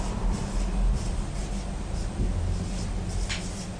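Dry-wipe marker writing a word on a whiteboard: a run of short scratchy strokes of the felt tip on the board, with a sharp click near the end.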